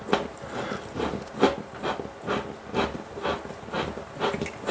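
Screw-in drywall anchor being driven into drywall with a hand screwdriver: a rasping crunch with each turn, about two a second.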